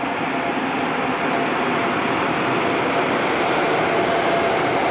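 ChS4 electric locomotive and its passenger coaches rolling past close by as the train arrives at a station: a loud, steady rumble of wheels on rails with a faint high whine running through it.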